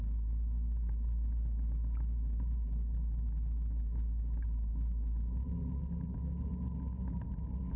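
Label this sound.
ATV engine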